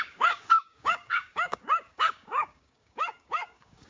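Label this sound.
dog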